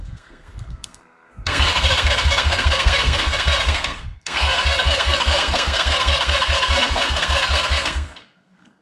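A 200 cc GY6 engine turned over by its electric starter in two long bursts of cranking with a brief break between, a steady rapid beat, and it never fires: the ignition coil and spark plug lead were left disconnected.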